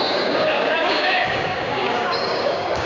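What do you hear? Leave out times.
Live court sound of an indoor basketball game: sneakers squeaking in many short high chirps and the ball bouncing, over shouts and voices echoing in the gym.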